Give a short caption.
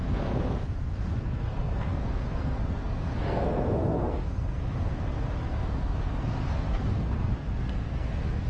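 Wind buffeting the microphone of a moving bicycle-mounted camera, with the rumble of mountain bike tyres rolling on a gravel path, swelling briefly a few times.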